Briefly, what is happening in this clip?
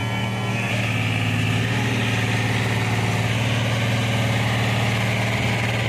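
A heavy engine running steadily with a low, even hum.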